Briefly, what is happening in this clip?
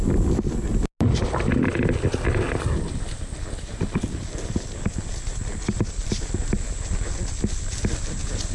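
A saddle mule walking under a rider through tall grass: a run of hoof falls and knocks over the steady brush of grass.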